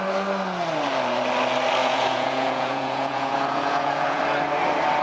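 Two drag-race cars at full throttle, one a stock 2011 Chevrolet Camaro SS with its V8, pulling down the strip. The engine pitch climbs, drops sharply with a gear change about half a second in, then climbs slowly again.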